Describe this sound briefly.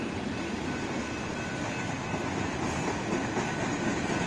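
Freight train cars rolling past close by: a steady loud rumble of steel wheels on rail, with continuous fine clatter and a faint thin high tone.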